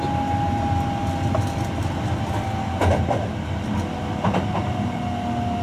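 Hankyu new 1000 series electric train running, heard from inside the car: the hum of its Hitachi permanent-magnet traction motors falls slowly in pitch as the train slows, over a steady wheel-on-rail rumble. The wheels click over rail joints a couple of times near the middle.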